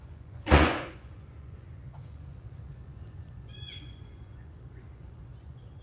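A sudden short whoosh about half a second in, then two brief high-pitched animal chirps a few seconds later.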